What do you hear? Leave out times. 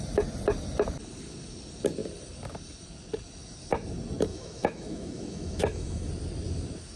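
Kitchen knife chopping cucumber on a wooden cutting board.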